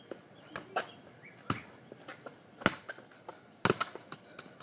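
Five sharp thuds of a soccer ball being kicked and juggled, roughly one a second, the loudest about three seconds in. Birds chirp faintly behind them.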